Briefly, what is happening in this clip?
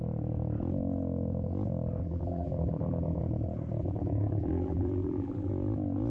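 Dirt bike engine running loud throughout, its pitch rising and falling with the throttle as the bike is ridden along a dirt trail.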